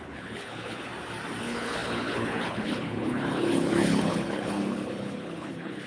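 Concrete floor grinding machinery running: a steady motor hum under a rushing mechanical noise, swelling louder towards the middle and easing back.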